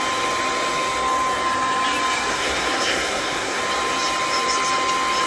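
Handheld hair dryer running steadily, blowing hot air through hair: a constant rush of air with a thin steady whine.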